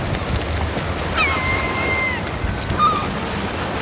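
Outdoor ambience of steady low wind and water rumble, with a bird giving one long, level call about one and a half seconds in and a short chirp near the end.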